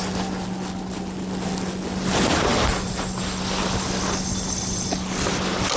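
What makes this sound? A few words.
wind, fishing rod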